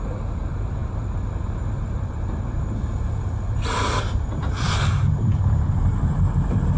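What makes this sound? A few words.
diesel locomotive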